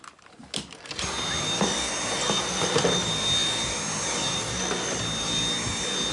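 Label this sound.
vacuum cleaner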